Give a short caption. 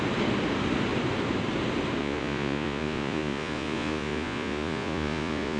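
Sea surf washing against shoreline rocks.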